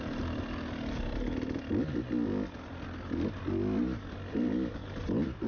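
KTM 300 XC-W single-cylinder two-stroke dirt bike engine running under the rider, with the throttle worked on and off: from about one and a half seconds in its pitch rises and falls quickly five or six times.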